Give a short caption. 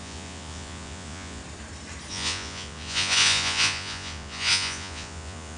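Freight train of covered hopper cars rolling slowly, a steady low rumble.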